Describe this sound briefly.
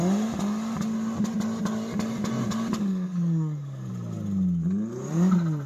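Suzuki Samurai's engine revving hard as the off-roader churns through a deep mud rut.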